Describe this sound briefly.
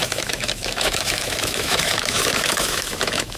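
Brown kraft paper bag crinkling and rustling as it is unfolded, with irregular crackles throughout.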